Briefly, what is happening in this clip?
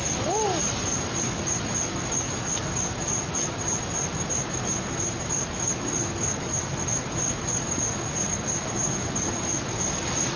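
Steady, high-pitched, fast-pulsing chirring of night insects.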